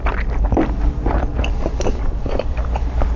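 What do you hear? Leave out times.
Close-miked biting and chewing of a chewy, spicy buldak noodle wrap in a rice-paper skin, with many small wet mouth clicks.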